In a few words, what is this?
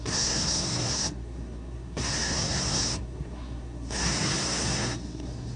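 air pump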